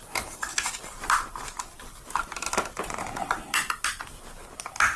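Irregular plastic clicks and small scrapes as a small screwdriver pries at the plastic handle housing of a Dyson V10 cordless vacuum, with a few sharper clicks standing out.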